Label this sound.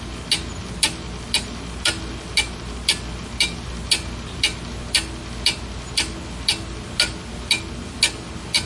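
clock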